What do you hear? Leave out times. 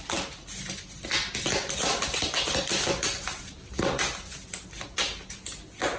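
Oracle card deck being shuffled by hand: faint soft rustling and quick clicks of cards, coming in irregular runs with short pauses.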